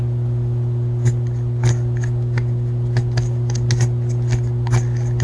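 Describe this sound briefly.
Light, irregular clicks and ticks from a hand-worked puppet eye mechanism.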